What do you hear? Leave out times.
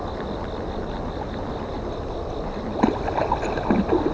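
A catfish striking a topwater lure, a modified Heddon Big Bud, at the water's surface.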